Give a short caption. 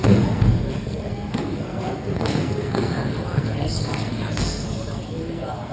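Hockey play: sharp clacks of sticks and shots.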